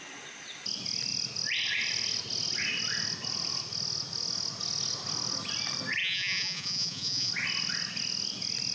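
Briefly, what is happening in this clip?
Forest ambience.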